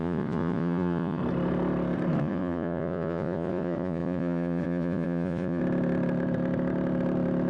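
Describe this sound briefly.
Suzuki RXT 135's single-cylinder two-stroke engine running.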